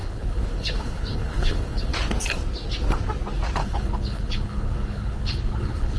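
Short bird calls scattered throughout, over a low steady outdoor rumble; a faint steady hum comes in near the end.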